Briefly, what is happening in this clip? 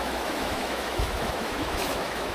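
River water flowing past in a steady, even rush, with a few brief clicks over it.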